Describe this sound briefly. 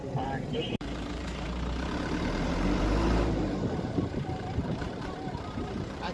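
A motor vehicle engine runs steadily under indistinct voices, with the audio cutting abruptly a couple of times.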